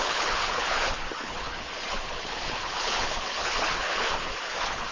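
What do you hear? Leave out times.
Surf washing onto a sandy beach, with a regular rhythm of footsteps in the sand.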